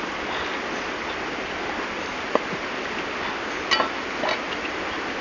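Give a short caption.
Steady rush of flowing river water.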